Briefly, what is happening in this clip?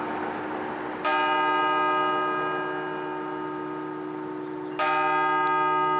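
A clock tower's single bell striking the hour for nine o'clock.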